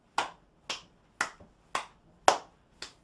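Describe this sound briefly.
Hand clapping.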